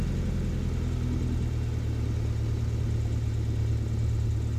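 Mooney M20J's four-cylinder Lycoming IO-360 engine running at low taxi power as the plane lines up on the runway: a steady low drone with no change in pitch.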